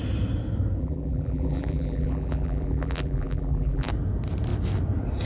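Steady low hum inside a car's cabin, with two sharp clicks about three and four seconds in and a short hiss near the end.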